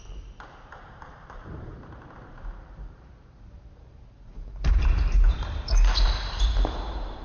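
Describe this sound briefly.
Table tennis rally.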